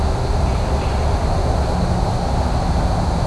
Maverick Concert Hall, Woodstock, NY, USA - Four minutes and thirty three seconds
A fall morning at the venue where John Cage's composition 4'33" was premiered on August 29 1952, performed by David Tudor. The concert hall was not open but I was interested to see what a minimal structure it is - bare boards with wide gaps between, no insulation for cold. Listening inside the Hall would be almost like being outside. It is also very beautiful in its simplicity.